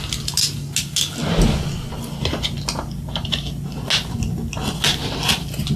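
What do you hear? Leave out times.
A cardboard shipping box being opened: packing tape torn off and cardboard flaps handled and pulled open. It comes in bursts of scratchy rustling with many sharp clicks and scrapes, over a faint steady hum.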